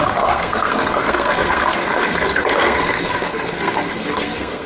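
Juice poured in a thin stream into a glass tumbler as the glass fills, the pouring sound growing fainter in the last second or so.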